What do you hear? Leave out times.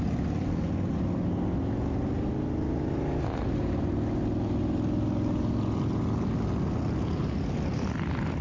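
Motorcycle engine running under way.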